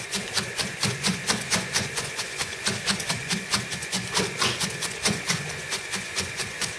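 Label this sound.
felting needle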